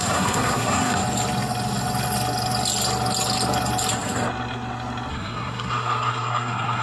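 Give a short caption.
Drill press motor running with a hole saw cutting into a thick aluminum plate.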